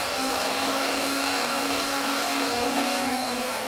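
Electric motor of a Nerf blaster whirring steadily, the flywheels of the Nerf Ultra One held spun up; the pitch dips slightly about three seconds in.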